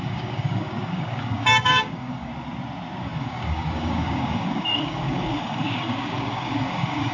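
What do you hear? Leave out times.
Steady road and traffic noise from riding a motorcycle in town traffic.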